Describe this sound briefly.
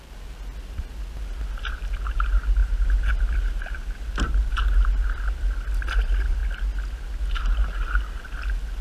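Kayak paddling heard through a GoPro.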